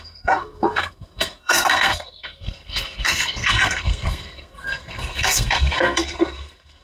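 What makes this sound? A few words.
spoon and bowl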